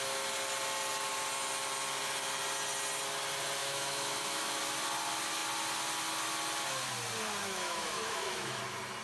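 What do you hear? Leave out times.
Benchtop electric jointer running steadily at full speed while the edge of a cherry slab is fed across its cutterhead.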